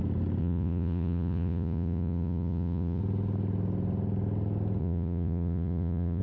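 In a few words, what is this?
motorcycle engine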